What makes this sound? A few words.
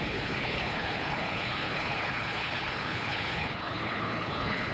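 jet engine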